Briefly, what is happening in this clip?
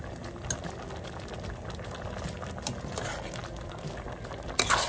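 Pot of stew peas bubbling at a simmer, with a metal ladle clinking now and then against the stainless steel pot as it is stirred.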